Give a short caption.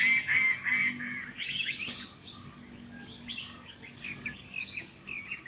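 Birds chirping and calling: a busy mix of short, varied chirps and warbled phrases.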